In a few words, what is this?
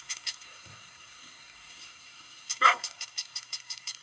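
puppy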